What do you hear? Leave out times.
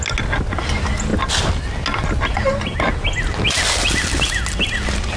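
Sharp clicks and knocks from hands and tools working on an irrigation backflow preventer while its first check valve is opened, a few louder clicks standing out. Birds chirp a run of short notes in the background.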